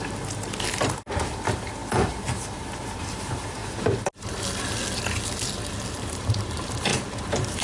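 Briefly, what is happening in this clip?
Minced-pork meatballs being squeezed from a gloved hand and dropped off a metal spoon into a stainless-steel pot of simmering broth: faint squishing and small watery plops, with a few light clicks of the spoon on the pot.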